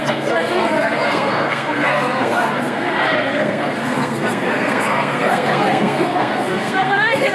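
Indistinct chatter of several people echoing in a large indoor hall, with a louder, rising high-pitched call just before the end.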